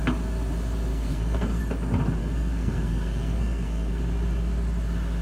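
Doosan DX140W wheeled excavator's diesel engine running steadily as the arm swings and the bucket digs into soil.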